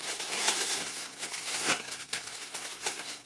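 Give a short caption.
Original sneaker-box wrapping paper crinkling and rustling in repeated bursts as it is handled.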